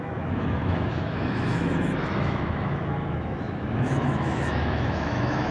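A marker writing on a whiteboard, a few short faint scratching strokes, over a steady low background rumble.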